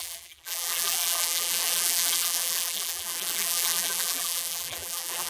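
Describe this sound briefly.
Uncooked rice pouring from a plastic bag into a cardboard paper-towel-tube rain stick, a steady grainy patter of falling grains.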